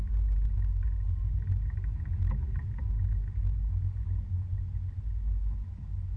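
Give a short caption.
A small fishing boat under way: a steady low rumble from its motor, with light water noise.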